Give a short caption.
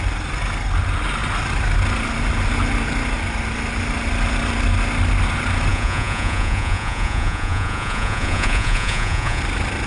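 Kawasaki KLR dual-sport motorcycle's single-cylinder engine running steadily over a rocky trail, with wind noise on the helmet microphone.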